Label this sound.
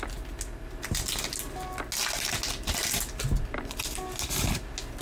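foil wrapper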